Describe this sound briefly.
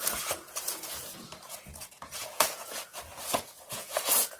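Hands handling a cardboard box and a plastic courier bag: a dense run of crinkles, rustles and scrapes.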